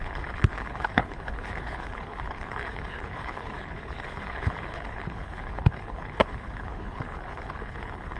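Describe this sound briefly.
Steady hiss of rain.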